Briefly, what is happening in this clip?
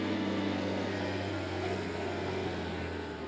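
Heavy diesel tractor engines running under load as tractors push and pack chopped corn silage, a steady deep drone.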